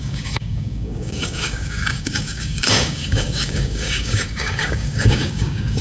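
Tissue paper rustling and crinkling as it is unfolded from around a watch box, with one sharp knock nearly three seconds in.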